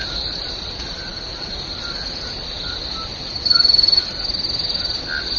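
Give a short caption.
Crickets trilling steadily and faintly.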